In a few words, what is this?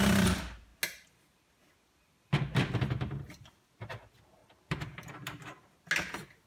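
cordless drill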